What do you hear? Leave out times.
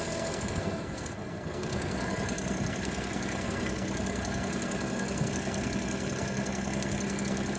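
Volvo B11RT coach's 10.8-litre straight-six diesel running, heard from inside the coach. It runs steadily.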